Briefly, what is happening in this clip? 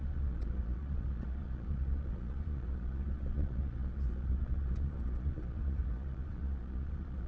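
A car rolling along a gravel lane: a steady low rumble of tyres and engine.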